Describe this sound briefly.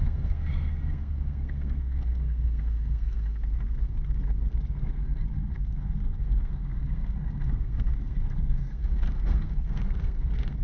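Engine drone and road noise inside the cab of an old vehicle driving slowly over a rough dirt road, with the body and dashboard rattling.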